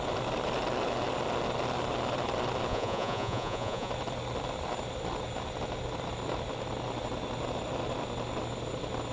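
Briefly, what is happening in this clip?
Gas turbine engine of a Sanger catamaran race boat running steadily under way, loud, with a steady high whine over the rush of engine and water noise.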